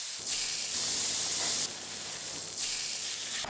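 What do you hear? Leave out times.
Kitchen cooking sounds.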